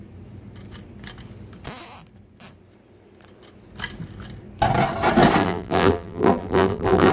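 A nylon zip tie being ratcheted tight around a pair of heavy welding cables. There is a short rasping pull about two seconds in, then a run of louder rasping pulls and handling noise over the last three seconds.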